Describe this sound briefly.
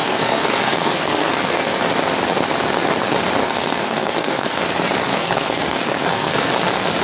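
Steady heavy rain falling.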